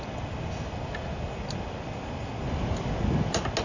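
A few light metallic clicks and taps from a feeler gauge and hand tools handled against a small engine's ignition coil and flywheel, with a short cluster of clicks near the end. A steady low rumble runs underneath.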